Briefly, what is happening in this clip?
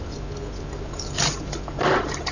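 Small scissors and a clear plastic cup of fishing flies being handled and worked open: a few scattered sharp clicks and snips.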